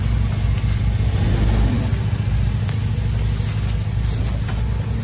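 Suzuki Jimny 4x4's engine running at low revs as it crawls slowly along a rutted dirt trail, a steady low rumble.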